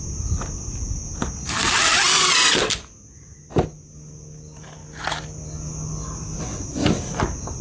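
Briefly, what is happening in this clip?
Cordless drill running at a steady speed in bursts, boring countersunk pilot holes into a pine board for screws.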